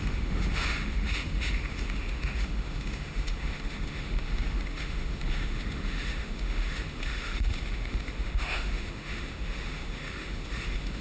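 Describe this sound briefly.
Bicycle rolling along an asphalt path.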